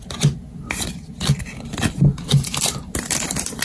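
A few light clicks and rustles as trading cards are handled. Then, about three seconds in, a foil booster pack wrapper crinkles and tears as it is ripped open.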